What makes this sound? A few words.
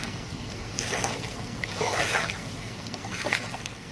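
waves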